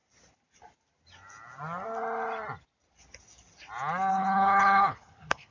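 Polish White-backed cattle mooing: two long moos about a second apart, each rising at the start, held level, then dropping away, the second louder. A single sharp click follows shortly after the second moo.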